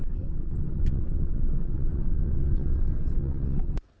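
Car driving along a road, a steady low rumble of engine and road noise heard from inside the car, cutting off suddenly at the end.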